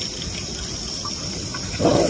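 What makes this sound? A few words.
lion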